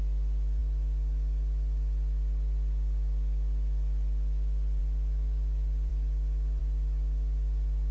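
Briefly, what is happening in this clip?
Steady electrical mains hum, a low tone near 50 Hz with a ladder of overtones, unchanging and much louder than anything else.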